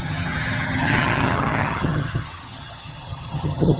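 Diesel engine of a John Deere 310SK backhoe loader running steadily, with a car passing on the road about a second in. From about two seconds in, irregular low thumps and knocks come in, loudest near the end.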